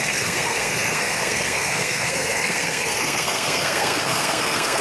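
Shallow stream water pouring steadily over a woven reed mat, a constant rushing.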